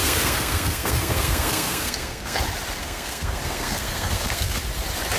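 Gusty storm wind rumbling on the microphone and hissing through the forest, with a plastic sheet crackling and flapping several times.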